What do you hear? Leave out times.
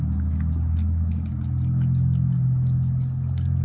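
A cat chewing wet cat food from a plate, with many small wet clicks.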